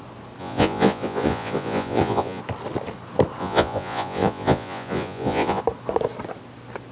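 Hands poking and squeezing fluffy slime with small beads mixed in, giving a run of irregular sharp pops and clicks that starts about a second in and dies away near the end.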